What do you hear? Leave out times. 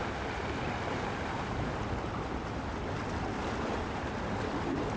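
Waves and churning water with boats passing through rough surf.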